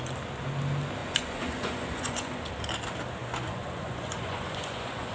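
Close-up eating sounds: scattered wet lip smacks and mouth clicks as a person picks at and chews curried fish head with her fingers, over a steady background hum.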